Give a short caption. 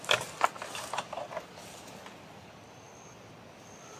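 Rustling plants and handling clicks as a tablet-sized object is pulled out of undergrowth.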